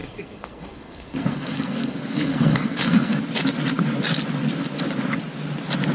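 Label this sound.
footsteps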